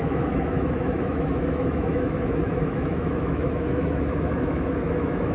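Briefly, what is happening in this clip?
Steady cabin drone of an Airbus A321 in cruise, heard inside the cabin: engine and airflow noise with a low, even hum that does not change.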